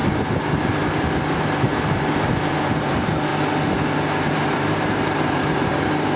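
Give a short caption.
Motorboat engine running steadily at towing speed, with wind noise on the microphone and the rush of the wake.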